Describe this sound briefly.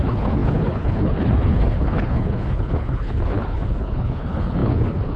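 Yamaha Aerox scooter's single-cylinder engine running at road speed, with wind rushing over the microphone.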